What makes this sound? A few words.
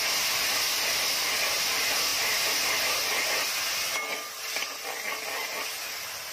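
sizzling pan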